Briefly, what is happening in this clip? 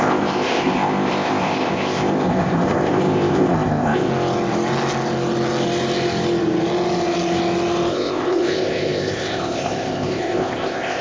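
Racing motorboat engines at full throttle, a loud, steady high-revving drone with several engine notes overlapping.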